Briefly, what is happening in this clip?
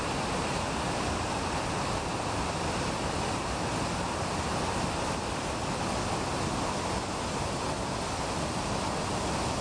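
Waterfall in heavy flow: a loud, steady rush of white water pouring and crashing onto rocks.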